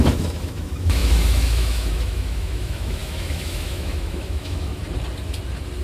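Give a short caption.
Intercity bus driving, heard from the cabin: a steady low engine and road rumble.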